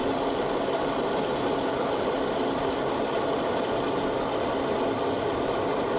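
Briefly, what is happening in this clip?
Radio-controlled scale tractor truck running.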